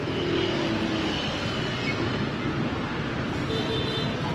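Steady city street traffic noise.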